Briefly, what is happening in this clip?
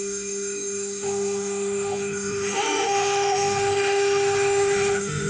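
Spindle of a 6090 CNC router running with a steady high whine while its engraving bit cuts an outline into a wooden board.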